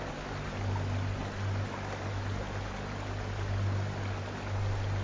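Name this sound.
background hiss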